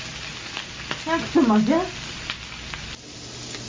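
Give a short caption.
Pork belly (samgyeopsal) sizzling on a tabletop grill pan with a steady sizzle.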